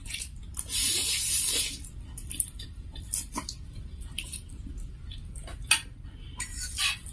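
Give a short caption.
Two people slurping and chewing instant noodles, with forks clicking and scraping on plates.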